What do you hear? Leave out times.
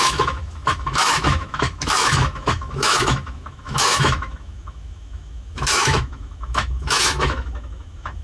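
Hand ratchet on an extension bar tightening a bolt.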